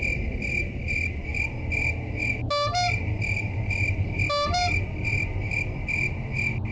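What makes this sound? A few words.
cricket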